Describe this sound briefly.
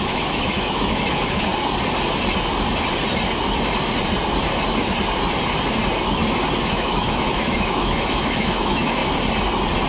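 LHB passenger coaches passing close by at speed: a loud, steady rush of steel wheels on rail.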